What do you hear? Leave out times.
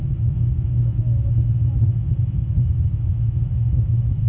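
A steady low rumble that stays even throughout, with no distinct events.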